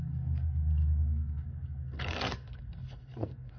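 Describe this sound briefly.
A deck of tarot cards being shuffled and handled by hand.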